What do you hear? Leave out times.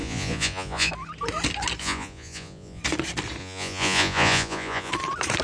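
Brown paper bag crinkling and rustling as it is handled and shaken to tip cicadas into a chicken coop.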